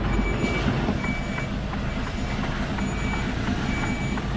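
An articulated lorry's reversing alarm sounding a steady run of short, high beeps while the truck backs up. Under it the lorry's diesel engine runs with a low rumble.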